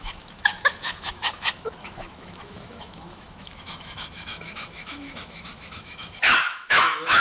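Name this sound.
dog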